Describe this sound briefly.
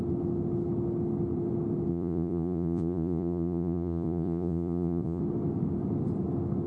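Airliner cabin noise in an Airbus A320-214 seated over the wing: a steady roar of airflow and engine with a droning engine tone.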